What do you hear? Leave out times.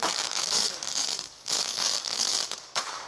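Fireworks going off in quick succession: sharp bangs and long runs of dense crackling from glittering aerial bursts, surging again and again.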